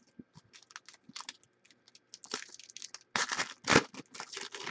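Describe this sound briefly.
Trading card packs and cards being handled: wrappers crinkling and tearing and cards clicking and sliding against each other, in several short bursts with quiet gaps between.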